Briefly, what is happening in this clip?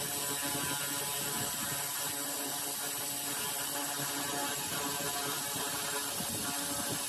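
Handheld 300 W pulsed fiber laser cleaner firing steadily, a fast, even crackling buzz as the beam ablates rust from metal.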